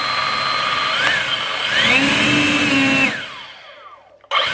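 EGO LB7654 56-volt cordless leaf blower running: the fan's steady whine climbs to a higher speed about two seconds in. Then the blower shuts off and winds down to near silence, and starts up again abruptly near the end.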